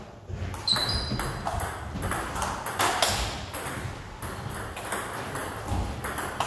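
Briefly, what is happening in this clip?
Table tennis rally.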